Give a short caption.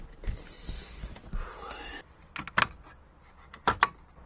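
A run of sharp clicks and knocks from metal parts, cable lugs and fittings being handled and fitted while wiring a van's inverter and battery.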